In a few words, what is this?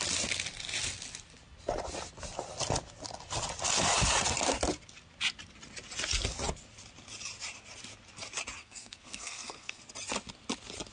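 paper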